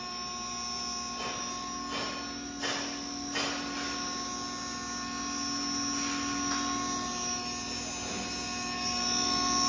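A stoneless pulverizer grain grinder with its blower running at speed, giving a steady high whine and hum. Several short knocks and rattles come in the first half.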